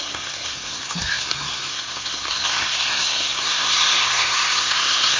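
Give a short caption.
Chicken frying in a skillet.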